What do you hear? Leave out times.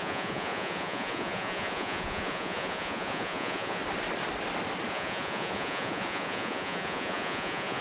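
Steady rushing noise of churning water and wind, even throughout.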